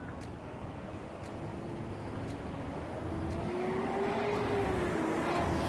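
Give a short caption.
Busy road traffic close by, growing louder.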